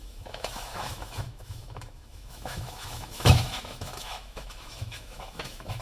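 A paper magazine is picked up and opened, its glossy pages rustling and crackling, with one louder crackle about three and a half seconds in.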